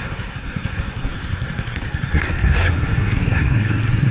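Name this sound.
motorcycle engine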